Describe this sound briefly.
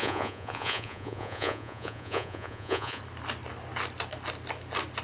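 A person chewing raw leafy vegetables, a run of faint, crisp crunches at irregular intervals.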